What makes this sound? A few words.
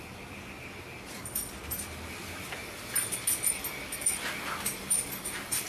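hand tools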